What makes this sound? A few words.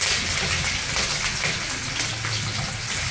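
frying food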